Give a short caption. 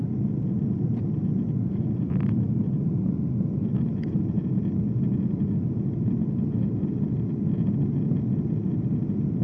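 Steady low rumble of a Boeing 747-8's engines and rushing air, heard inside the cabin during the climb after takeoff.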